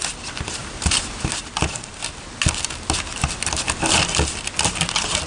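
Small plastic spoon tapping and scraping in the compartment of a plastic candy-kit tray as powdered candy rice mix is stirred with water: a string of irregular light clicks and taps.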